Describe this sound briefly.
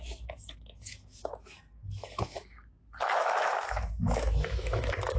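Cardboard activity cards handled with light rustles and clicks.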